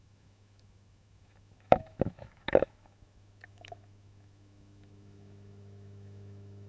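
A quick cluster of loud knocks and bumps about one and a half seconds in, typical of a camera being handled and set down against the tank, then a steady low hum that slowly grows louder.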